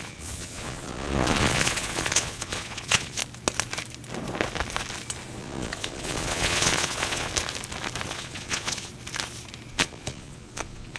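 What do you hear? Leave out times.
Dry green powder with small crumbly lumps crunching and crackling as fingers rake through and squeeze it, in irregular swells of gritty rustling with sharp little crackles scattered throughout.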